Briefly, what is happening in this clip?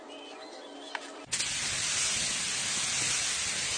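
Compressed-air paint spray gun hissing as it lays clear coat onto car body panels.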